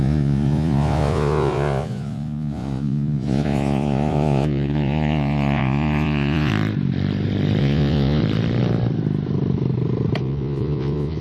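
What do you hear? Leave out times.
Small dirt bike (pit bike) engine revving as it is ridden, its pitch rising and falling with the throttle.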